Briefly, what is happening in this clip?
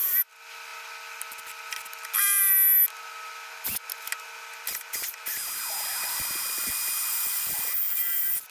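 Cordless drill boring a hole through the camper's steel frame, with cutting oil on the bit.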